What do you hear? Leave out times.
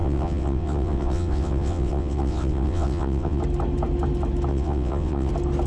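Kubota KX080 excavator's diesel engine running steadily, with a constant whine over the engine note.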